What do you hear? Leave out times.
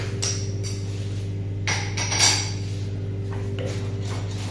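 A metal spoon knocking and scraping against a small plate and the rim of a saucepan a few times as soft cheese is scraped off into béchamel sauce, with a steady low hum underneath.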